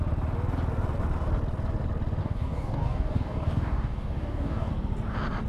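Honda Pop 110i's small single-cylinder four-stroke engine running as the motorcycle is ridden, a steady low engine pulse heard from the bike itself. There is a short hiss about five seconds in.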